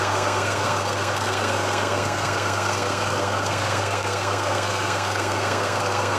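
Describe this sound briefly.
Milling machine running steadily with a constant low hum, its spindle turning an edge finder.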